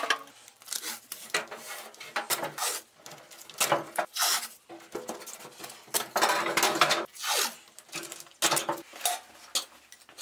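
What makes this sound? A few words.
spray can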